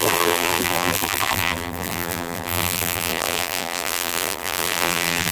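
Packaging crinkling and rustling as a new engine cam cover and its gasket are unwrapped. It comes in two spells, one near the start and one about five seconds in.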